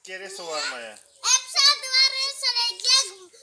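Young children speaking in high voices, several short phrases with brief pauses between them.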